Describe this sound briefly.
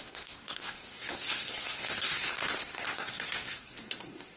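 Foil packets of diamond painting drills and plastic storage bags crinkling as they are handled and opened, with many small sharp clicks and rustles.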